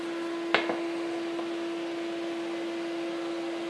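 A steady, even hum at one pitch, with a single sharp knock about three-quarters of a second in.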